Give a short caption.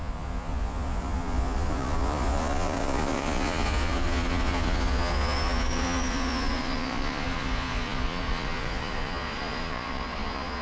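Diesel buses driving past.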